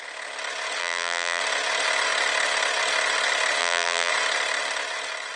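A steady mechanical running sound with a whirring hum, fading in at the start and beginning to fade out near the end.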